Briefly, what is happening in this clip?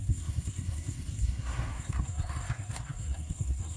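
Night insects chirping in a fast, even pulse over a steady low rumble.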